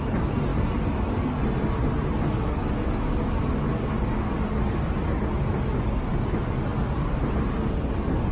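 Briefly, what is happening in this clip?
Grove TM1500 truck crane's diesel engine running steadily.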